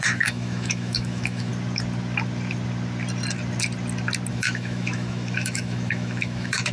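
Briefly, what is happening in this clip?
Cat chewing dry kibble.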